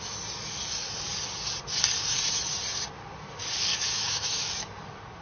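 Cotton rag rubbing against the inside of a cast-iron Grundfos CR10 pump head, wiping the O-ring seat clean of rust and scale before a new O-ring goes in. It comes in three scrubbing stretches, with a short pause about three seconds in.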